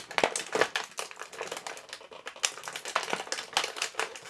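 Stiff plastic packaging crinkling and clicking in quick, irregular snaps as an action figure's spare head is worked out of its packet.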